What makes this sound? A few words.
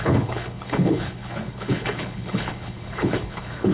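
knocks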